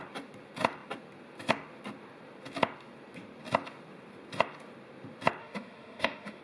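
Knife chopping on a cutting board: sharp strokes, one or two a second, at an uneven pace.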